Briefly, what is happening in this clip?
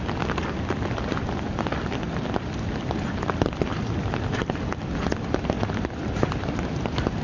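Steady rain falling on an umbrella overhead: an even hiss with many separate drops ticking on the canopy.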